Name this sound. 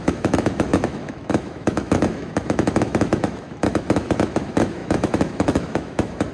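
fireworks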